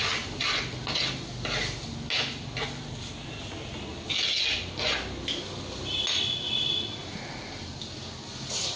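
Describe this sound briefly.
Steel spoon scraping and clinking against a clay pot while stirring spice-coated pieces frying in it, with a light sizzle underneath.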